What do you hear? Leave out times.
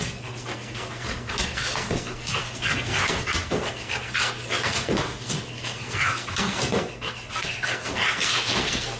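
Old English Sheepdog panting hard in quick, rapid breaths while play-wrestling, with rustling and scuffling as it tussles on a dog bed.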